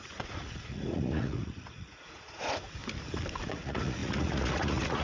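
Mountain bike riding down a rocky dirt trail: tyres rolling over dirt and stones, with many short knocks and rattles from the bike over the bumps and wind rushing over the microphone. It gets louder about halfway through.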